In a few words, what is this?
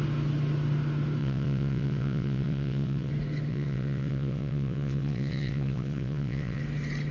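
motorboat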